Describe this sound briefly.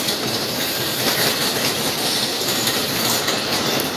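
A train passing close by: a steady rolling rumble with wheels clacking over the rail joints.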